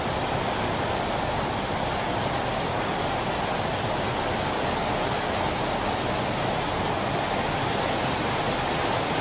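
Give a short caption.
Steady rush of a large volume of water pouring through a dam's open spillway gates, with no change in level throughout.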